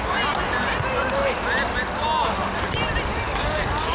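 Short shouts and calls from players across an outdoor football pitch, with three sharp kicks of the ball: about half a second in, at one second, and near three seconds.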